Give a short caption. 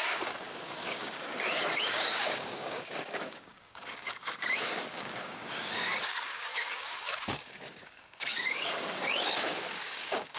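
Large electric RC monster truck running flat out over dirt jumps: its motor whines up and down in pitch with each burst of throttle.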